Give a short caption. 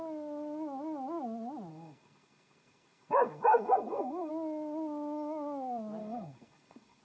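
Cocker spaniel howling like a wolf.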